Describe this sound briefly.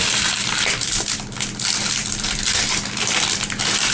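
Trading card packs being torn open and their wrappers crinkled, with cards handled: a continuous, irregular run of quick crackles and rustles.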